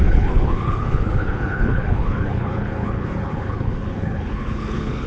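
Emergency sirens from the escorted ambulance and its escort wailing in overlapping rising sweeps, over a low steady rumble of motorcycle road noise. The sirens grow fainter after about three seconds.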